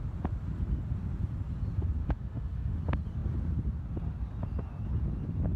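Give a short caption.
Wind buffeting the microphone of a camera moving along a road in an open vehicle, a loud, steady low rumble with scattered sharp clicks through it.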